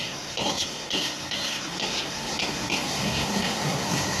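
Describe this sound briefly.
Flat metal spatula scraping and clanking against an iron kadhai while chicken, onion and garlic sizzle in hot oil.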